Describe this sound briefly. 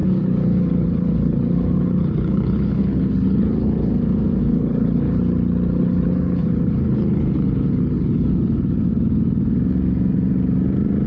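ATV engine running under load, its pitch rising and falling with the throttle.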